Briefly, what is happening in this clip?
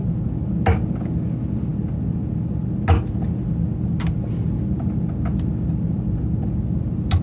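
Small, irregular metal clicks and ticks of a hook pick working the pin stacks of a Chicago Lock Co tubular lock under tension.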